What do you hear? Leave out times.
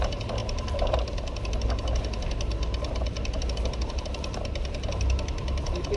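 A bicycle being pushed along stone and cobbled pavement: a steady low rumble with a fast, even rattle from the rolling wheels and the bike-mounted camera. Street noise and passing voices sit underneath.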